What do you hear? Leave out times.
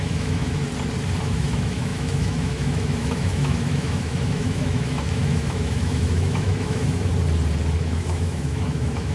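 Hot oil in a commercial deep fryer bubbling and sizzling hard around a submerged wire strainer basket, a steady crackling hiss over a steady low hum.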